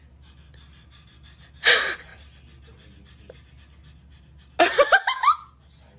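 Tabby kitten vocalizing: a short breathy huff, then a quick run of about six rising chirps.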